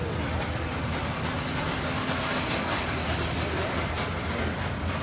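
Steady mechanical drone with a constant low hum from a parked airliner and its ground equipment running on the apron.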